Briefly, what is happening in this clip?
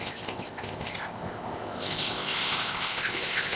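A whole spice-coated fish frying in hot oil in a pan, sizzling steadily.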